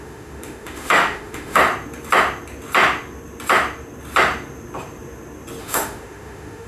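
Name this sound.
taps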